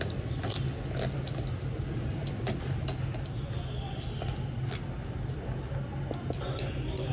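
Wooden chopsticks clicking and scraping as stuffing is packed into the opened body cavity of a whole carp: scattered light clicks, coming closer together near the end, over a steady low hum.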